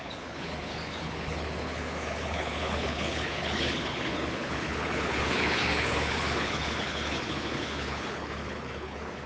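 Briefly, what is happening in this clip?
Roadside traffic passing on a highway.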